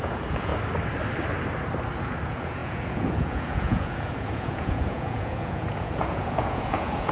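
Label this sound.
fireworks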